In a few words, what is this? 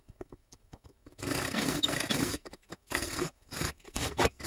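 scraping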